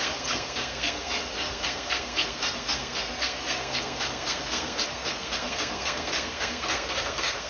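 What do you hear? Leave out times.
Hand ratchet wrench being worked on a fender bolt.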